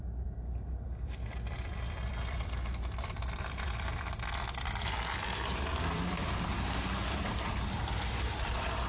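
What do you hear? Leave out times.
Steady low rumble of an idling vehicle, heard from inside its cabin.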